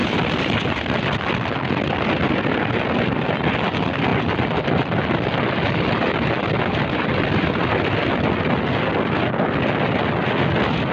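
Steady wind noise on the microphone of a moving Honda XRM 125 Fi motorcycle, with the bike's running and road noise underneath.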